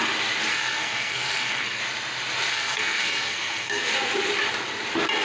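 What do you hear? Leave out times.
Chicken, carrots and freshly added shredded cabbage frying in oil in a metal pot with a steady sizzle.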